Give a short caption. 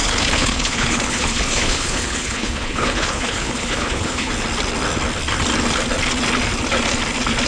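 Scott Ransom full-suspension mountain bike descending a rough, choppy downhill trail, heard from a chin-mounted action camera: continuous wind rush and tyre rumble with the bike rattling and knocking over the chatter bumps.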